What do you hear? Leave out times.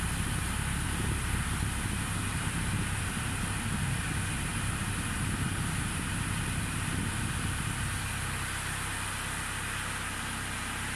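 Volkswagen Golf II 1.6 turbodiesel four-cylinder idling with the converted R134a air conditioning running, heard from inside the cabin as a steady engine hum under the rush of air from the vents.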